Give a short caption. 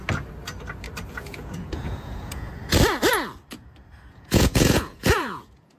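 Tire-shop work sounds: scattered metal clicks and knocks.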